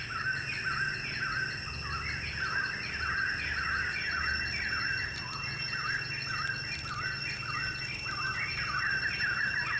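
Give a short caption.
Forest ambience: birds chirping in quick, repeated short notes throughout, over steady high-pitched insect tones.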